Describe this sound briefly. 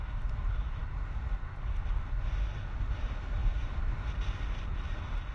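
Wind buffeting the microphone of a camera on a moving road bike: a steady low rumble, with the hiss of the tyres rolling on asphalt.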